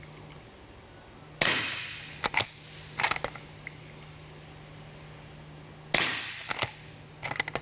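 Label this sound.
rifle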